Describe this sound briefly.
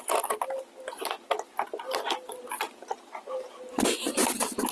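Gloved hands pressing a new fitting into the base of a tipped-over porcelain toilet: scattered small clicks, creaks and rubbing against the porcelain.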